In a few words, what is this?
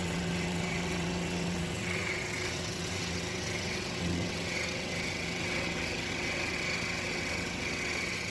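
scroll saw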